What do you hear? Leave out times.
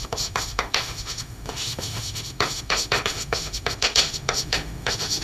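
Chalk writing on a blackboard: quick taps and short scratches as letters are formed.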